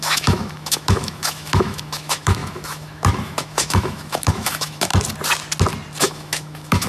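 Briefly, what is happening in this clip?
A basketball being dribbled on a concrete driveway.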